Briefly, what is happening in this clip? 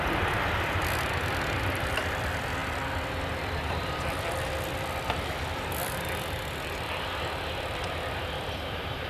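Airbus A320 with IAE V2500 jet engines on its landing rollout.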